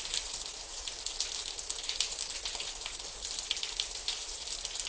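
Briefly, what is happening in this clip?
Steady gentle rain: a dense, even patter of fine drops with no thunder.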